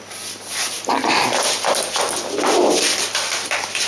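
Shoe steps and a wooden push broom knocking and brushing on a hard floor in irregular strokes, as someone dances with the broom.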